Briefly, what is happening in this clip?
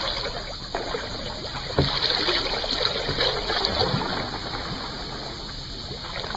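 Kayak paddling on calm water: uneven water noise from the paddle, with a few sharp knocks of the paddle against the hull. Over it, a high steady insect buzz from the trees swells and fades several times.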